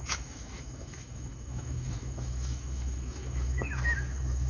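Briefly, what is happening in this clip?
Steady high-pitched drone of insects in tropical trees, with a low rumble underneath and a couple of brief faint chirps.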